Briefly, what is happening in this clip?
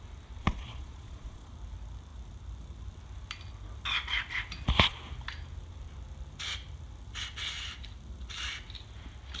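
A few short hisses of an aerosol spray lube being sprayed into the dry pull-start gear of an old Simplicity walk-behind tractor engine, the gear that squeals for lack of lubrication. Faint clicks and handling noise come between the hisses.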